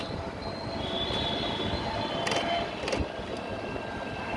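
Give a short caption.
Road noise from riding along a busy city street: a steady rumble with a continuous whine, several short high-pitched horn beeps from the surrounding rickshaws and scooters, and a few sharp knocks from bumps in the road.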